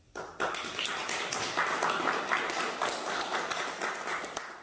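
A small group of people applauding, the separate hand claps distinct. It starts about a third of a second in and tapers off near the end.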